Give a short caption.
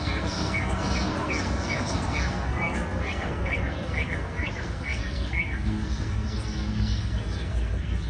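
Birds chirping outdoors in runs of short, quickly repeated calls.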